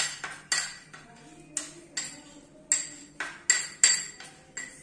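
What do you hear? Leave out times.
A spoon clinking and tapping against a bowl and a container in a quick, irregular string of sharp clinks, some ringing briefly, as spoonfuls of powdered sugar are scooped and knocked off.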